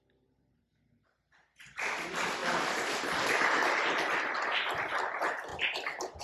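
A loud, even rushing noise starts suddenly about one and a half seconds in and continues steadily, with a voice breaking in near the end.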